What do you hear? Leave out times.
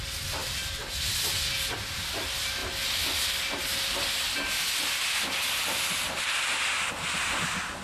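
Steam locomotive whistle blowing a steady chord in long and short blasts.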